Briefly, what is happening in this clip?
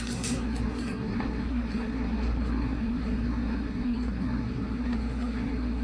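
Hands picking apart steamed blue crabs: small cracks and clicks of shell breaking.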